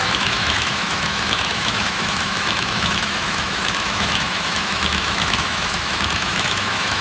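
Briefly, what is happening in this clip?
Sound decoder of an HO-scale Rapido F40PH model locomotive playing diesel engine sound through its small onboard speaker, over the hiss of the model running on track.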